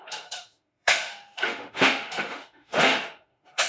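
Adjustable dumbbells clacking and rattling as their weight dials are turned to 16 pounds and the dumbbells are handled in their cradles: a string of sharp knocks, loudest about a second in and again about three seconds in.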